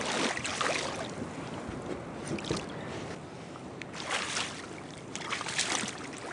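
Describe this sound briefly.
Water splashing in several bursts as a hooked zander thrashes at the surface beside the boat.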